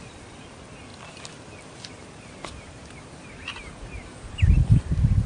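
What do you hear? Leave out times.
Small birds chirping faintly and intermittently in the bush, with a few sharp clicks.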